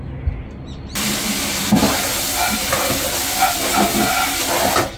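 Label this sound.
running water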